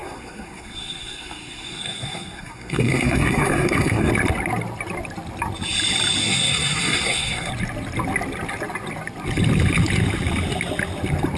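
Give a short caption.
A scuba diver breathing through a regulator underwater.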